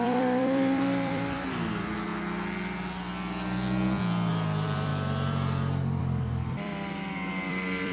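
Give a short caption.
Sport motorcycles at speed on a race circuit. The engines rev up hard and drop sharply at each gear change, and the pitch bends as they pass close by.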